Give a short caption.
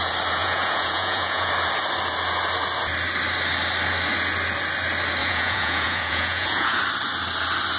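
Pressure washer wand with a wet sandblasting attachment spraying a high-pressure stream of water and sand, a steady loud hiss with a low hum underneath.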